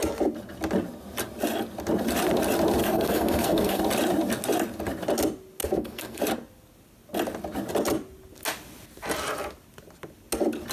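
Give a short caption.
Pfaff Quilt Expression 4.2 sewing machine stitching a seam through a folded faux-leather strap, running in short stop-start spurts.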